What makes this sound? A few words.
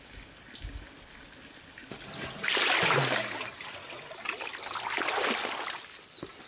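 watering can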